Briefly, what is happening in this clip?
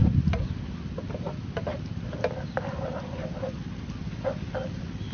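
Spatula stirring and scraping in a frying pan of chilli and garlic sizzling in oil: frequent sharp clicks and short scrapes against the pan over a steady sizzle.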